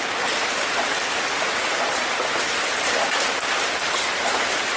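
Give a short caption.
Steady rain falling on leaves, with frequent sharp ticks of single drops.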